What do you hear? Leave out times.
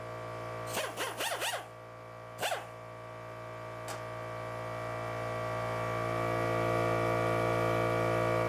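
Handheld pneumatic die grinder whining at speed.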